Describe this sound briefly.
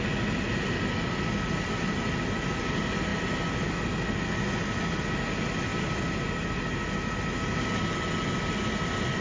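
Helicopter in flight, heard from inside the cabin: a loud, steady drone of engine and rotor noise with a thin, steady high whine.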